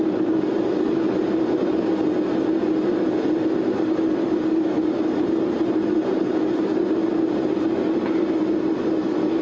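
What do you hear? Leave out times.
Gas-fired knifemaking forge running with a steady rushing noise and a low hum, its burner heating a Damascus blade toward red hot.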